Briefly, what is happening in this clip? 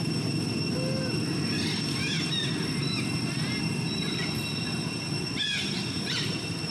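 Outdoor ambience: a low steady rumble and a steady high-pitched hum.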